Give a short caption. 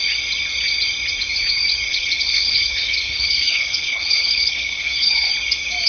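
A steady chorus of insects.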